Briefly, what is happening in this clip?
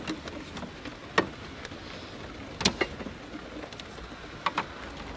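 A car passes on a wet street outside the van.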